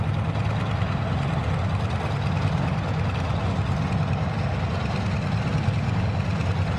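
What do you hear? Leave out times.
Many Antonov An-2 biplanes running their nine-cylinder radial engines together: a loud, steady, low drone that does not let up.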